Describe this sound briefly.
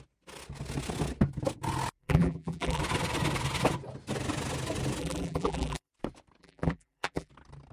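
Hand-tool work on wooden drawer parts: scattered knocks and thunks.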